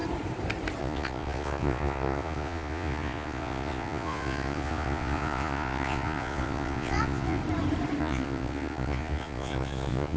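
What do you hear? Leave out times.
Wind rumbling on the microphone, with voices talking in the background.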